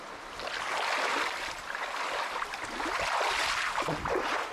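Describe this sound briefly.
Water splashing and sloshing as legs wade through a shallow stream.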